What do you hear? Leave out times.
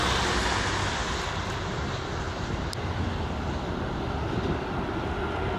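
Boeing KC-135R's four CFM F108 turbofan engines at taxi power.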